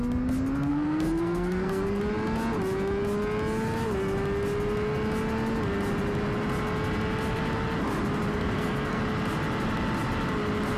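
Suzuki GSX-R1000R's inline-four engine at full throttle in a top-speed pull. The pitch climbs and drops sharply at five upshifts, each gear climbing more slowly until the note is nearly level near top speed, over a steady rushing noise.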